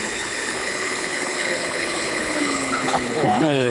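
Countertop blender motor running at speed, its pitch falling over the last second or so as it is turned down, then cutting off sharply.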